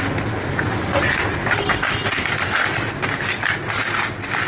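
Plastic packet crinkling and crackling as it is handled, a run of irregular sharp rustles.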